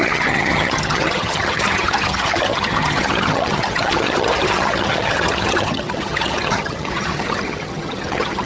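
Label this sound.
lapping waves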